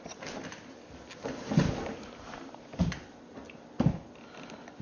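Four dull thumps about a second apart: a body falling onto and knocking against a wooden floor.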